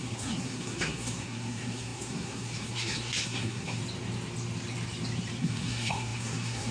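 Reef aquarium running: water trickling and splashing over a steady low pump hum, with a few short, sharper splashes, the loudest about a third of the way in.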